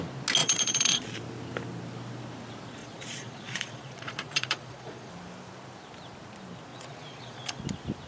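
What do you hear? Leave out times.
Scattered clicks, clinks and knocks of small metal parts and tools being handled during reassembly of the air intake.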